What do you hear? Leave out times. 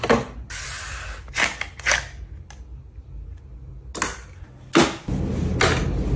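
Small plastic skincare tubes, caps and packaging handled by hand against acrylic organizer shelves: a string of sharp clicks and taps, with two longer stretches of steady low rustling.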